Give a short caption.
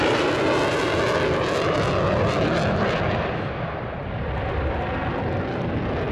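Dassault Rafale C jet fighter's twin Snecma M88 turbofans running at display power in a continuous loud roar with a sweeping, phasing whoosh as the jet passes and turns.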